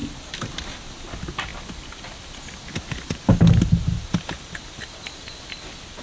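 A downy chick moving about in a box of wood shavings: light taps, pecks and rustles, with a louder burst of bumping and scuffling about three and a half seconds in.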